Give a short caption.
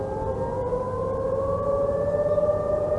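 Several outdoor tornado warning sirens, A.S.C. T-128 and Federal electromechanical models, sounding together as overlapping tones at different pitches. Their pitches glide slowly.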